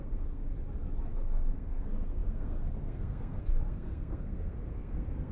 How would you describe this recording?
Zhongxiao Fuxing Station, In the process of moving escalator, Binaural recordings, Sony PCM D100 + Soundman OKM II